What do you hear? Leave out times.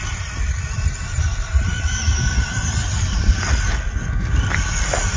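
Steady whine of small electric motors with several high tones, over a continuous low rumble.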